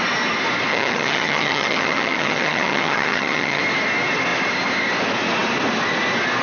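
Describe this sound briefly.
Steady fairground din of carnival ride machinery and crowd noise, with a faint steady high whine.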